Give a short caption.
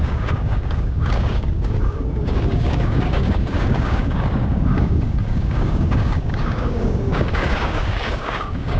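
Wind buffeting a GoPro's microphone on a fast snowboard run, over the steady hiss and scrape of the board sliding on chopped, packed snow.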